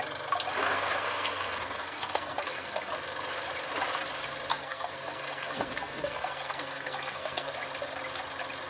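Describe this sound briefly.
Small DC motor of a homemade plastic-bottle water pump running steadily, its outflow pouring and splashing into a tub of water.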